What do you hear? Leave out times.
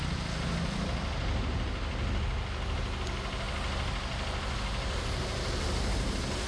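Diesel engine of heavy earthmoving machinery running steadily under load.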